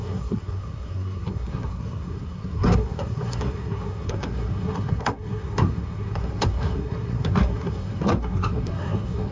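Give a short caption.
A molded plastic liftgate trim panel is handled and pressed into place, giving scattered sharp clicks and knocks of plastic against the metal liftgate.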